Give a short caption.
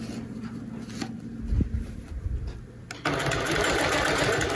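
Longarm quilting machine stitching with its rapid, even needle rhythm as it is guided along a quilting ruler.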